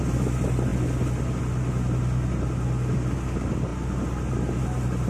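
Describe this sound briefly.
Fishing boat's inboard engine running steadily with a deep, even hum, over the rush of water along the hull as the boat moves.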